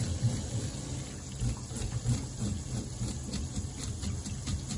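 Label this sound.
water tap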